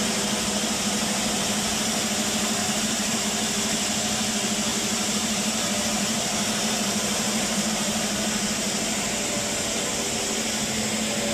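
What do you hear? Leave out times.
Coated-paper slitter rewinder running steadily as it slits the paper web into narrow rolls: a constant mechanical hum under an even hiss.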